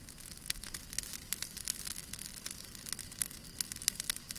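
Irregular crackling clicks over a steady low rumbling hiss.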